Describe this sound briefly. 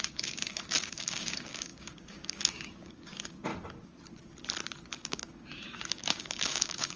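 Plastic Skittles candy bag crinkling and crackling in irregular bursts as it is handled.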